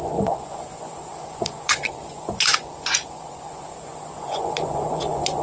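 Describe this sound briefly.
A metal spatula scraping and clicking against small plastic cosmetic pots as their contents are scooped out.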